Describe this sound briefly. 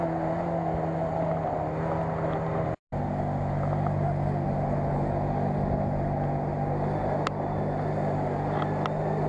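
Off-road vehicle engines working through deep mud in three spliced clips. First a 4x4 straining.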